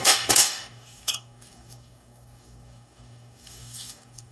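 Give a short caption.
Scattered metallic clinks and knocks as steel valves, springs and tools are handled against the aluminium casting of a Ford 4R100 auxiliary valve body on a metal workbench. They come a few at a time.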